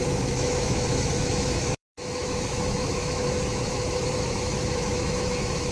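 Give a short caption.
Large diesel coach buses running at low speed as they drive past, in several short clips cut together.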